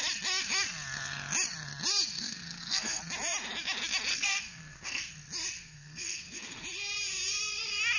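Hobao Hyper 30 Turbo nitro engine of an RC monster truck revving in short bursts, its pitch rising sharply and dropping back to a low idle again and again, then held at a higher pitch for about a second and a half near the end. The engine runs unevenly and bogs, which the owner puts down to tuning that is still needed.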